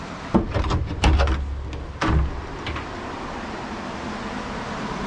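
A door being opened: a cluster of knocks and clicks with low thuds in the first three seconds, then a steady rushing background noise.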